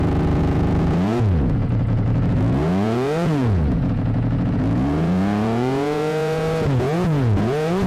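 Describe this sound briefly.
Benelli Tornado Naked Tre 1130's three-cylinder engine idling and being revved through its under-seat exhaust.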